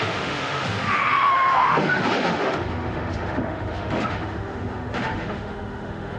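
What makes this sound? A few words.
car skid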